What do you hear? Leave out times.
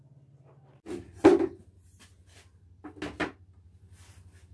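Knocks and clatter of drawing tools, a ruler and a compass, being put down and picked up on a wooden worktable.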